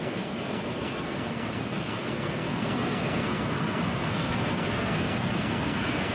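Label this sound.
steam locomotive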